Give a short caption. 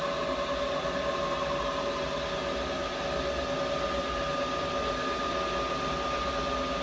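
A 1995 Bridgeport Torq-Cut 22 CNC mill's Z axis jogging the head up at the fast rate: a steady machine whine with two held tones over a low hum.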